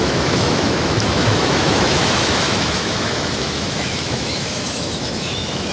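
Steady underwater rush and hiss of water heard through a GoPro's waterproof housing, with faint rising and falling spinner dolphin whistles coming in near the end.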